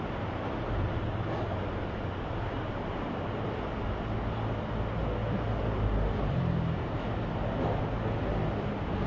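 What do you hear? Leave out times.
Steady roadside food-stall ambience: a constant hiss with a low hum underneath and faint voices.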